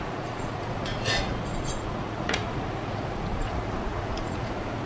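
A metal spoon clinking against steel bowls and plates: about half a dozen light, separate clinks spread over several seconds, over a low steady background hum.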